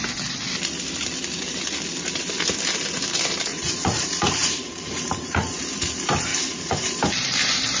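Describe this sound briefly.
Frozen fried rice sizzling in a nonstick frying pan while a spatula stirs it and scrapes the pan, with scattered clicks.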